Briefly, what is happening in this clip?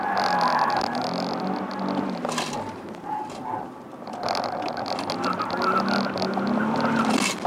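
Nissan 370Z's V6 engine heard from inside the cabin, its pitch repeatedly rising and falling as the car is driven hard at low speed through tight turns, with tyres squealing in the corners.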